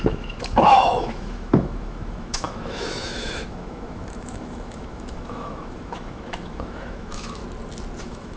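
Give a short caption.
Close-miked eating of crispy fried chicken: chewing and biting, with scattered crunches and wet mouth clicks.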